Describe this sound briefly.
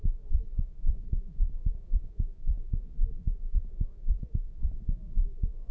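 A person's heartbeat after exercise: a steady run of low thuds.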